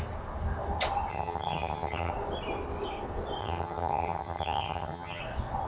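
Small birds chirping: a steady run of short repeated chirps over a low rumble of background noise, with one sharp click about half a second in.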